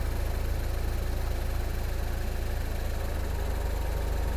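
Pontiac Solstice GXP's turbocharged 2.0-litre four-cylinder engine idling steadily, a low even hum heard from inside the cabin.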